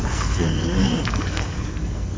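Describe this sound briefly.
Steady wind rumbling on the microphone out on open water, with light scattered splashes and knocks from kayak paddling.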